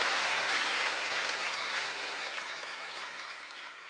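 Live audience applauding after a punchline, steadily fading away.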